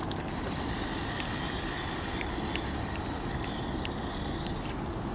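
Steady wind rumble on the microphone, with the faint whir and scattered clicks of a spinning reel being wound in as a hooked fish is brought to the bank.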